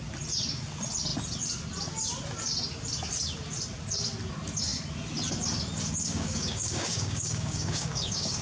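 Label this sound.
bird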